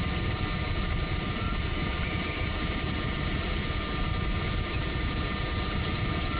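Steady low rumble of a vehicle on the move, with a few constant whining tones above it.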